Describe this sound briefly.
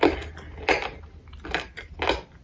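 A person eating crispy fried food close to the microphone: irregular crisp crunching bites with chewing in between.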